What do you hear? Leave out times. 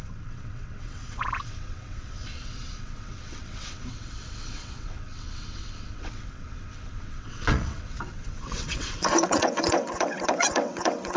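Brake fluid gurgling down through a funnel into a truck's master cylinder while the brakes are pumped and bled, over a steady low hum.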